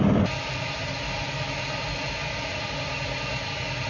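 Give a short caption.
Military transport aircraft noise edited in three parts.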